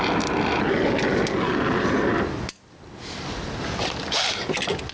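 Oxyacetylene welding torch flame hissing steadily under a car's running board, shut off with a sharp pop about two and a half seconds in. Short scrapes and rustles follow near the end.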